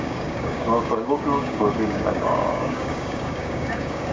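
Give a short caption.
People talking inside a 1992 Nissan Diesel U-UA440LSN city bus, over the steady hum of the bus's diesel engine idling while the bus stands at a stop.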